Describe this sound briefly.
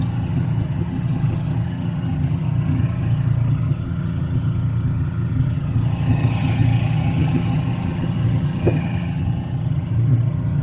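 Small Honda four-stroke outboard motor running steadily at slow trolling speed.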